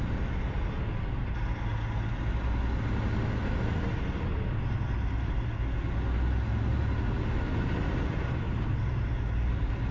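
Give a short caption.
Steady low rumble of a vehicle driving along a highway: engine and tyre noise, with no sudden events.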